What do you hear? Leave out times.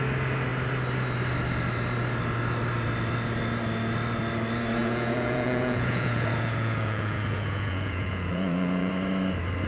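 Motorcycle engine heard from the rider's seat.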